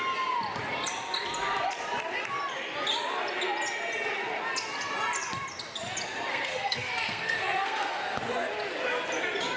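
Basketball game sounds in a gym: a basketball bouncing on the hardwood court amid a steady hubbub of crowd and player voices and shouts, echoing in the large hall.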